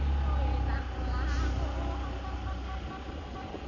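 Low rumble of a moving vehicle on a city street, strongest for the first three seconds and then easing, with faint voices and a brief hiss about one and a half seconds in.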